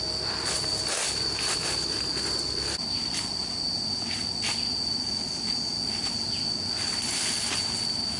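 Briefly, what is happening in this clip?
Insects droning in one steady high tone, with scattered rustles and snaps of footsteps through forest undergrowth.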